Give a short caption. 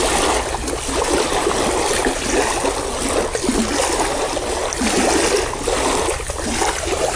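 Small lake waves lapping and washing against shoreline rocks, faint and steady.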